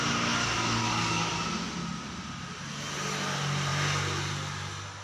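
A motor vehicle's engine running close by and revving, swelling in loudness twice before fading near the end.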